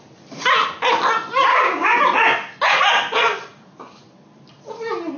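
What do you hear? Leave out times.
Boxer and Weimaraner puppies barking and yipping in quick bursts.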